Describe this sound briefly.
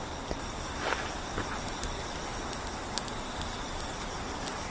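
Night insects chirring in steady high-pitched bands over a constant rushing background, with a few sharp crackles from the charcoal cooking fire.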